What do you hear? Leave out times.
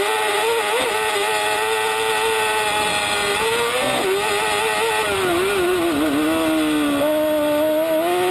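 Kart cross buggy's engine running hard at high revs, its pitch rising and falling again and again with throttle and gear changes.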